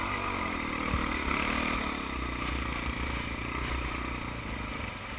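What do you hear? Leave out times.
Suzuki dirt bike engine running under throttle while riding across soft sand, its note rising and falling as the rider works the throttle.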